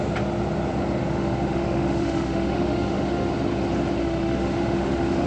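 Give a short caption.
JCB backhoe loader's diesel engine running steadily with a constant hum while the backhoe arm digs in mud.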